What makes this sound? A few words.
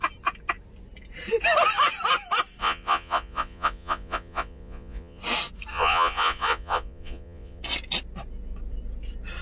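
laughter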